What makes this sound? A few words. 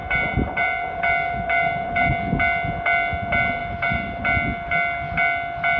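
crossing alarm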